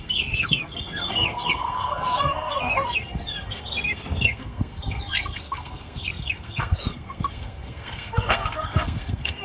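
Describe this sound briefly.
Caged domestic chickens clucking and calling.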